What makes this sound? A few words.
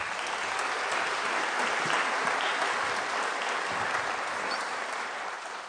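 audience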